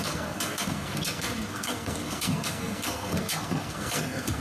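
Belgian endive (witlof) processing machine running, with sharp clacks about three times a second over a steady machine hum.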